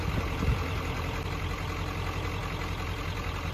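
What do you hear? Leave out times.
Engine of a mobile welding rig idling steadily.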